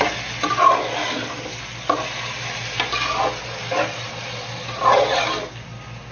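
Freshly washed minced meat (keema) sizzling in hot oil in a metal pot while a steel spoon stirs it, with repeated scrapes and knocks of the spoon against the pot.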